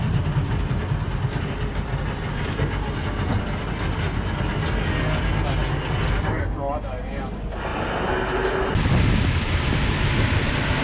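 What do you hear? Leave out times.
Motorboat engine running steadily under way, with wind buffeting the microphone and water rushing past the hull.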